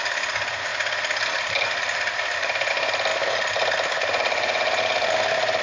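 Milling machine running faintly with a fine, fast rattle while a gear cutter takes a full-depth cut in a cast iron gear blank. There is a single click about one and a half seconds in.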